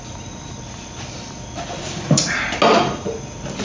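Three knocks of hard objects being handled and set down, after a couple of seconds of quiet, with a little rustling between them; the last knock, near the end, is the loudest.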